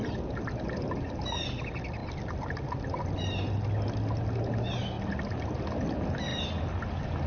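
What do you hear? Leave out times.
Small bird-bath waterfall trickling steadily over stones.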